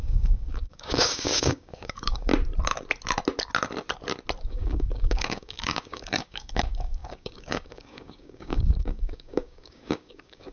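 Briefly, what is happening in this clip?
Close-miked chewing of soft, wet white chalk paste: crackling, crunching bites and moist mouth sounds.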